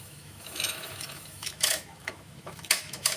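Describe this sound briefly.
Exposed wet clutch of a Yamaha four-stroke underbone motorcycle being worked and spun by hand in a clutch function test: a series of sharp metallic clicks with short stretches of ratcheting whirr as the clutch pack spins.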